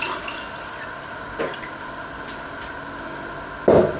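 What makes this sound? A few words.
pouring liquid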